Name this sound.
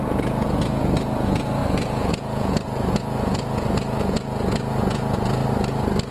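lawn mower engine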